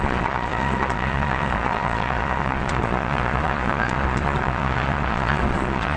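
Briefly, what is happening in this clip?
Kitakyushu Monorail straddle-beam car running along its track, heard from inside the car: a steady rumble of its rubber tyres on the concrete beam.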